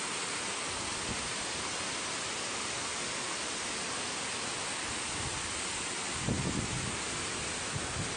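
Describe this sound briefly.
Waterfall: a steady, even rush of falling water.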